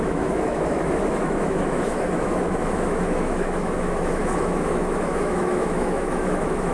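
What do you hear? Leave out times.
CAF-built metro train of Istanbul's M4 line running at speed: steady rumble of wheels on track with a faint high whine, heard from inside the car.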